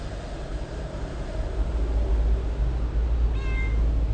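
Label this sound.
cat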